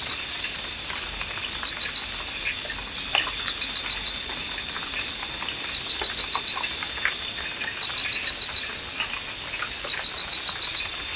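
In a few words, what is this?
insects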